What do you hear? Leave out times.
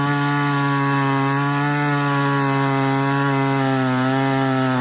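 Two-stroke chainsaw running hard while cutting trembesi (rain tree) wood.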